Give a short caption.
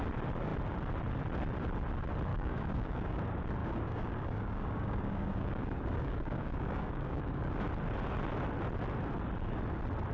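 Motorcycle riding along at a steady speed, its engine running under heavy wind buffeting on the microphone: a loud, steady rumble.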